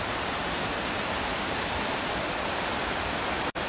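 Mountain stream rushing over rocks, a steady, even water noise. It breaks off for an instant near the end, then carries on.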